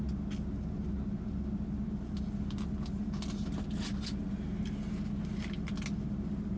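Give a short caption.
Steady low hum of the vehicle heard from inside its cabin, with scattered crinkles of a paper sleeve and chewing as a breakfast wrap is eaten.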